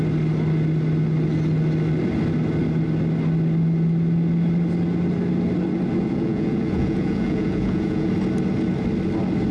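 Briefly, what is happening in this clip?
Boeing 737-800's CFM56-7B jet engines heard from inside the cabin by the wing.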